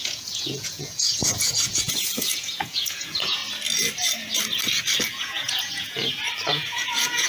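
Knife cutting raw chicken into pieces against a wooden block: faint, irregular clicks and taps of the blade on the wood, with soft rubbing of the meat.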